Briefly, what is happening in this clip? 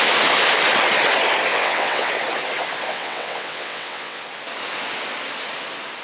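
Paper-mill pulper churning water and waste cardboard.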